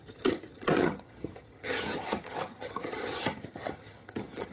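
Packaging being handled while unboxing: a few sharp knocks in the first second, then a couple of seconds of rustling and scraping, with lighter clicks and knocks near the end.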